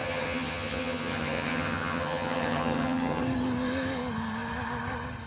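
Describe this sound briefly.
Off-road tube-frame buggy's engine running hard under load as it climbs a snowy forest track, with a rough, uneven note.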